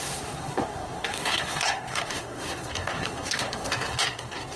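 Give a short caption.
Irregular light clicks and taps of the oil dipstick and filler being handled while the engine oil level is checked. A steady low hum runs underneath.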